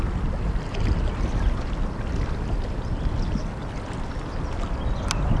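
Low, steady rumble of a distant four-engine jet, the KC-135R Stratotanker's turbofans, heard from the ground.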